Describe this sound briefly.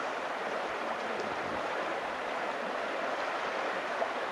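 Steady rushing of river water running over a gravel bar.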